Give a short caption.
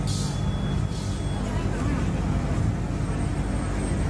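Busy street ambience: a steady low rumble of road traffic under scattered voices of people nearby.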